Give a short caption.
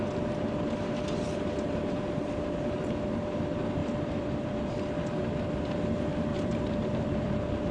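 Steady running noise of a moving passenger train heard from inside the carriage, a constant rumble with a steady hum.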